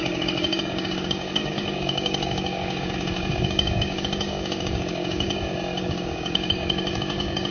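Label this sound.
chainsaw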